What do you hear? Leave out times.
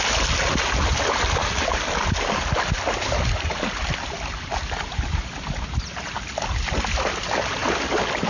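Dogs wading and swimming in shallow lake water.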